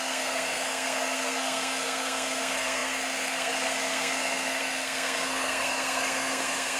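Electric hot air gun running steadily, blowing on damp body filler to dry it out: an even rush of air over a steady low hum.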